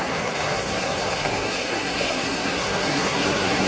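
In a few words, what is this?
jet engine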